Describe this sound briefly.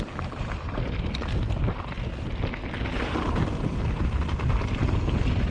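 Wind rumbling on an action camera's microphone while an enduro mountain bike rides a dirt and rocky trail, with tyre noise and the bike rattling and knocking over rocks and roots.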